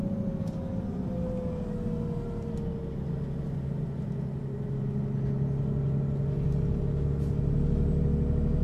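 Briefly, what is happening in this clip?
Mercedes-Benz O 530 G Citaro articulated bus with a ZF gearbox accelerating under power.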